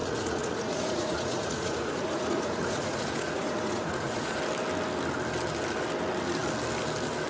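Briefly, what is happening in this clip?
Vacuum cleaner with a motorized brushroll running steadily on a rug, with a light mechanical rattle from debris being picked up.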